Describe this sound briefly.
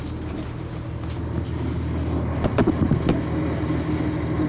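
Cummins ISC diesel engine of a 1999 Nova Bus RTS, heard from on board, running steadily in slow traffic.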